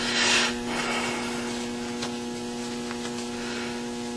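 Steady low electrical hum, with a brief soft rustle about half a second in and a few faint ticks.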